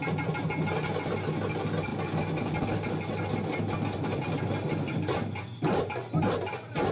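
Parai frame drums and a large bass drum beaten together in a fast, dense roll. About five and a half seconds in, the roll breaks off into a few separate heavy strokes.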